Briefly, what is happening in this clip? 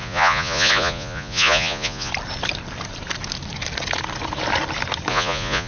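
Shallow water splashing and sloshing in irregular bursts as hands grope through it for fish.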